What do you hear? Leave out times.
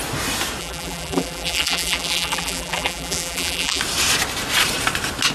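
A square of origami paper being folded and creased by hand: irregular crisp rustles and crackles, with a few sharper snaps as the folds are pressed flat.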